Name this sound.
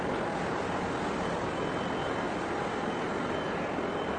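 ambient noise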